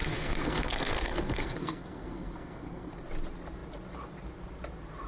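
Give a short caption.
Steady road and engine noise inside a moving car.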